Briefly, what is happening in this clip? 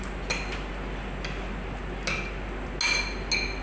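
Metal spoon clinking against a cut-glass bowl as curd is stirred, in scattered irregular clinks.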